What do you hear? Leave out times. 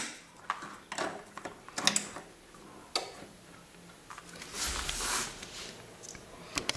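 Scattered clicks and knocks of equipment being handled.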